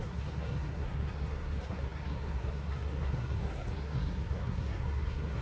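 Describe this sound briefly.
Aquarium filter and aeration running: a steady trickle and bubbling of water over a low, even hum.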